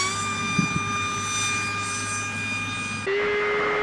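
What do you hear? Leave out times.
Brushless motor and 5-inch propeller of a small FPV flying wing (T-Motor F60 Pro IV 2207 2550kV) whining in flight.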